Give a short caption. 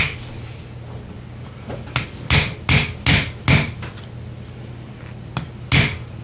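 Sharp, irregular metal knocks and taps from hand tools working a Holley four-barrel carburetor apart with a screwdriver, some single and some in quick runs of four or five, over a steady low hum.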